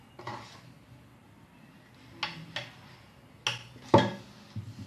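A few sharp clinks and knocks of a metal spoon and steel bowls of batter against each other and the counter, the loudest about four seconds in.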